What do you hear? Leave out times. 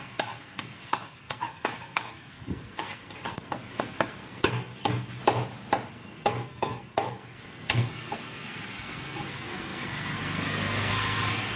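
Quick irregular clicks and knocks of red snapper pieces being scraped and cut on a large curved blade over a wooden chopping block as the fish is scaled and cleaned.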